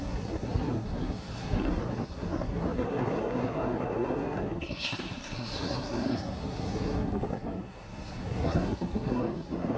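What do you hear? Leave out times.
Go-kart running at racing speed, engine noise and wind rushing over the kart-mounted camera's microphone throughout, with short high-pitched squeals several times as the tyres slide through the corners on the concrete track.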